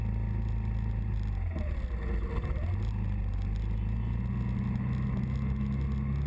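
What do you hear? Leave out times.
Early-1980s Suzuki 125 motorcycle engine running while the bike is ridden, its pitch rising and falling with throttle and gear changes.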